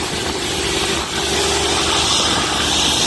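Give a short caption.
Boeing 777 twin jet engines at taxi power as the airliner rolls past close by.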